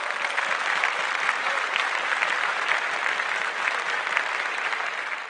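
Auditorium audience applauding steadily, a dense patter of many hands clapping, which cuts off abruptly at the very end.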